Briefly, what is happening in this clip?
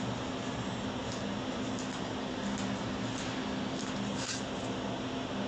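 Grey plastic flanged adapter handled and knocked against a bolted metal plate.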